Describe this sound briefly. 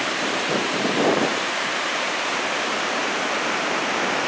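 Steady rushing of a whitewater river far below, mixed with wind blowing across the microphone.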